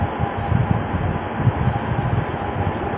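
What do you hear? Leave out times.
Steady room noise, a hiss with a faint hum like a running fan, with irregular low bumps throughout.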